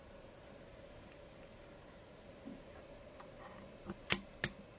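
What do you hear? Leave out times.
Paint sprayed onto a small plastic model part in four short hissing bursts, one after another. Later come a scattering of small sharp clicks from tweezers handling tiny plastic parts.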